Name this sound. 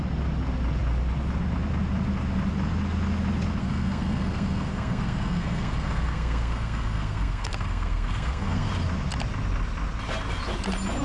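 truck engine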